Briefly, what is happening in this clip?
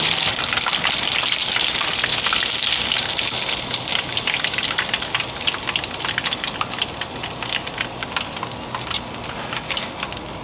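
Breaded fish fillets deep-frying in hot oil.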